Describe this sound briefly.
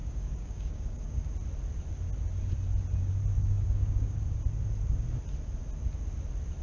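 Low, steady drone of a distant paramotor engine.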